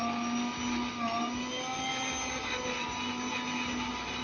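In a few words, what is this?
mixer grinder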